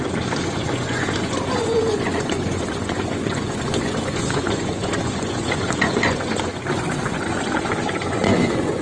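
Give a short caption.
Pan of spaghetti, tomato and vegetables boiling steadily in water in a nonstick frying pan, stirred with a wooden spatula.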